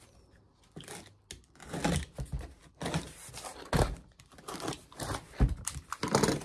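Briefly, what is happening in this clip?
Cardboard box being worked open and unpacked by hand: irregular tearing, scraping and rustling of cardboard, with occasional thunks against the wooden tabletop.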